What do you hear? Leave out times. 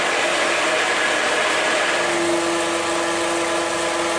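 Small electric animal feed pellet mill running steadily, a loud even machine hum.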